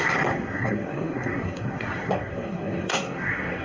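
Slotted metal spoon stirring vegetables in water inside a pressure cooker pot, clinking against the pot: a few quick clinks near the start, then single knocks about two and three seconds in.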